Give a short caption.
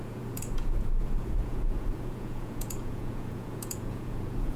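Computer mouse clicks.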